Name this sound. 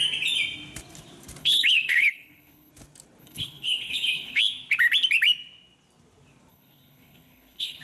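bulbul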